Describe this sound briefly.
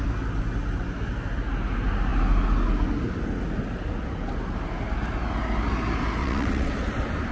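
Street traffic.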